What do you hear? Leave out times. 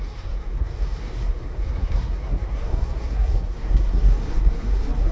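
Steel katana blade tip rubbed against a polishing stone: a steady gritty rubbing over a low rumble. This is the hazuya stage of the polish, cleaning and whitening the surface of the point.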